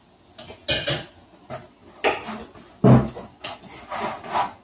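Slime being kneaded and squeezed by hand in plastic bowls on a wooden table: a string of irregular short squishes and bowl knocks, with one louder knock about three seconds in.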